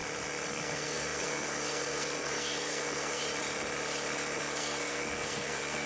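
Electric air pump running steadily, a constant motor hum with a rush of air, inflating the tube of a PVC inflatable boat.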